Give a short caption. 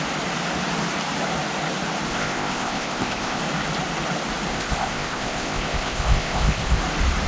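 Steady rain falling, an even hiss without distinct drops.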